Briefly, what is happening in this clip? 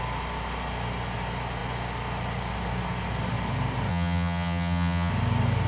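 Steady engine noise of road traffic.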